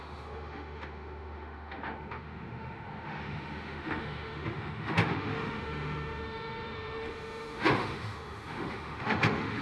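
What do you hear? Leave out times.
Komatsu PC200 long-reach excavator working a pile of crushed stone: its diesel engine runs steadily under a hydraulic whine.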